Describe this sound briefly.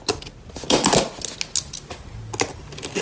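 Hands handling a cardboard shipping box: scattered light taps, clicks and scrapes on the cardboard.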